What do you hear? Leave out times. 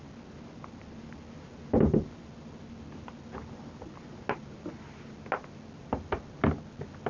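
Knocks and taps of a laptop's plastic case being turned over and set down on a desk.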